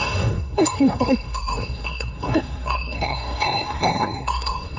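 Cowbells worn by cows clanking irregularly, each strike ringing on with a steady tone. A few short sounds that bend in pitch come about a second in.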